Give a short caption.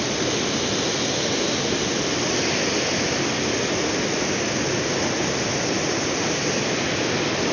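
Water pouring over a concrete weir into a churning pool.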